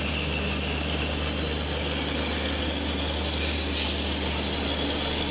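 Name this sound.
machine hum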